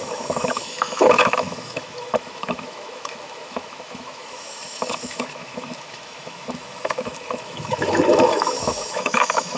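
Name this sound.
scuba bubbles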